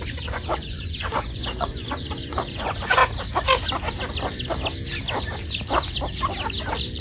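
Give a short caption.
Chickens clucking.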